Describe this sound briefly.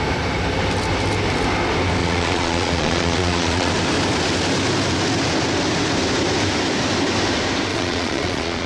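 EMD long-hood diesel locomotives hauling freight trains past at speed: diesel engine running with wheels rumbling over the rails.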